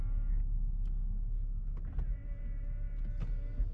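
Power-folding side mirrors of a 2019 Mercedes GLS450 whirring as their electric fold motors run: one short run that stops about half a second in, then a longer one from about two seconds in until near the end, with clicks as the mirrors stop.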